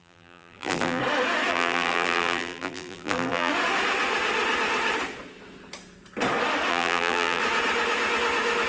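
Electric starter cranking the Farmall 300 Utility tractor's engine in three bursts of about two to three seconds each, stopping abruptly each time. The engine does not catch; it is being cranked without choke, and the crew suspects a sticking carburettor float.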